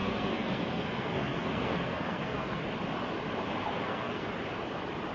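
Steady rushing of flowing river water, an even noise without distinct events.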